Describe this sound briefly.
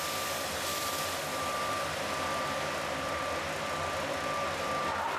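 Restaurant-kitchen background: a steady hiss with a faint steady high tone that cuts in and out.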